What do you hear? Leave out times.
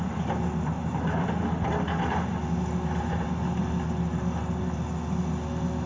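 Tata Hitachi crawler excavator's diesel engine running steadily under working load.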